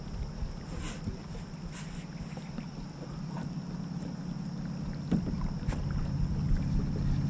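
A low, steady rumble with a faint hum, growing louder, from a canoe moving on the water, with a few light clicks and knocks.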